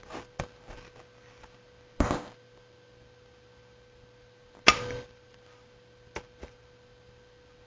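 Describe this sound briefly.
A steady electrical hum, broken by about ten scattered sharp taps and knocks from hands handling a friendship bracelet as its knots are tied.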